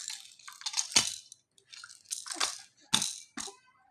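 Plastic baby rattle toy clattering as a baby shakes and knocks it about, in irregular bursts of rattles and clacks, the busiest in the first second or so.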